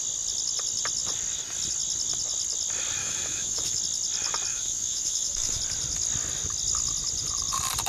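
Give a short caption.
Steady, finely pulsing chorus of night insects such as crickets.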